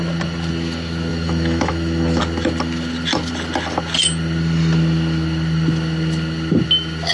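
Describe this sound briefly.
Long steel through-bolts and metal parts of a hydraulic drive motor clinking and knocking as they are handled and set down, a string of sharp clinks at irregular intervals over a steady low hum.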